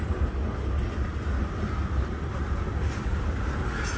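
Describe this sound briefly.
Freight train cars (steel gondolas, covered hoppers, a tank car) rolling past and slowing down, with a steady rumble of wheels on rail.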